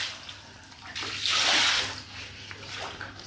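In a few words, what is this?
water splashing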